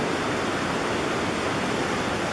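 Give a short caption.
Fast-flowing creek rushing over rapids.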